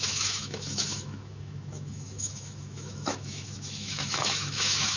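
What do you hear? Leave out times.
Molded baking soda blocks crushed and snapped apart by hand into loose powder: a run of irregular crunches and crumbling crackles with sharp snaps. A faint steady low hum runs underneath.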